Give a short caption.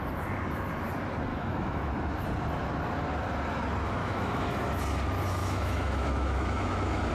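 An NJ Transit passenger train led by a GP40PH-2B diesel locomotive, with its EMD 16-cylinder two-stroke engine, approaching and passing.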